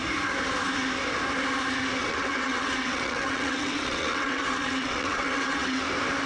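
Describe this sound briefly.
ICE high-speed electric train passing at speed.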